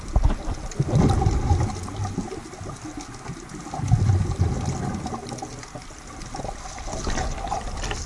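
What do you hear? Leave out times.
Muffled sound of water moving against an underwater camera.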